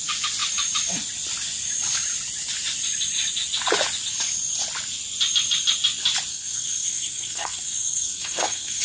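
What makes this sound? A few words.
insects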